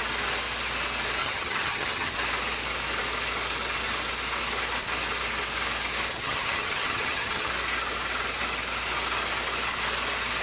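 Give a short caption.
Borewell drilling rig at work, with the steady drone of the engines driving the rig and its air compressor under a continuous hiss.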